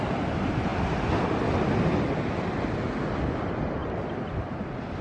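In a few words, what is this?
ocean waves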